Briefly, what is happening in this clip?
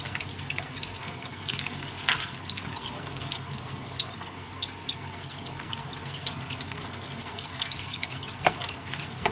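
Kitchen tap running onto a wet cutting board while a mirugai clam is rinsed by hand under the stream, with splashing and dripping.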